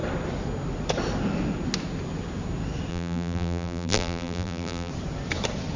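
A few sharp, isolated clicks, the loudest about four seconds in, over a steady low room hum.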